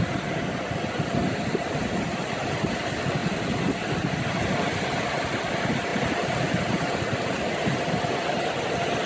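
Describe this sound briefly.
Small Atlantic waves breaking and washing in over a shallow beach: a steady rushing surf.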